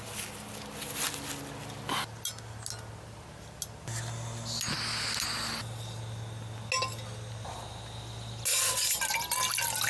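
A few sharp clicks and metal clinks from a small gas camping stove and steel pot being handled. About eight seconds in comes a splashing pour of water from a bottle into the steel pot, with a falling tone.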